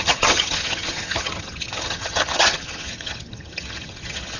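Plastic shrink-wrap being peeled and torn off a DVD case, crinkling, with two louder rips, about half a second and two and a half seconds in.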